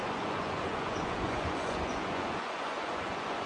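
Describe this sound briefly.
Steady rush of flowing stream water.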